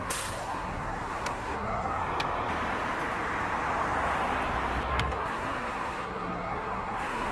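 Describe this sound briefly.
Street traffic: a steady wash of passing vehicles.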